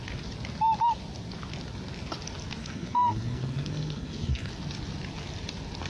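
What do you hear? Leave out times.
Macaque calls.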